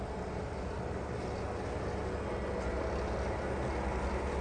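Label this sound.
asphalt paver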